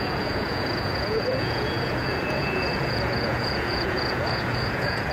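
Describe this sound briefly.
Crickets chirring in a steady, high, pulsing chorus over a background murmur of distant voices.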